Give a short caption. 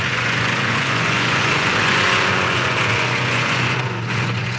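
Several full-size demolition derby cars running together, engines revving up and down over a steady low engine hum as they ram and push each other in mud, with a few sharp crash knocks.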